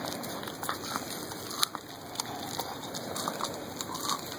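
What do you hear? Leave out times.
Brittany spaniel chewing corn off the cob held in a hand: many small, irregular crunches and clicks of teeth scraping kernels from the cob.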